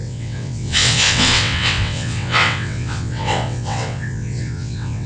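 Rhodesian Ridgeback mix sniffing and snuffling at a wooden floor, nose down, in a few short noisy bursts, the strongest about half a second in, over a steady low hum.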